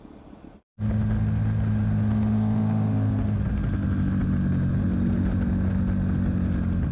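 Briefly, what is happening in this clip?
Motorcycle riding sounds from a camera on the bike, in clips with hard cuts between them. First the engine runs under wind and traffic noise.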